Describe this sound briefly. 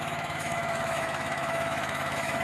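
Swaraj Code mini tractor's small petrol engine running steadily under load as it pulls a ridger through soil.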